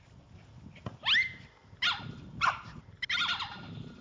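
Small dog giving short, high-pitched yaps, a few single ones and then a quick run of them, as it chases a ball.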